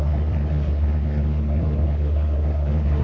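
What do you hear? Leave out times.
Venice vaporetto water bus engine running steadily, a loud low drone that holds even throughout.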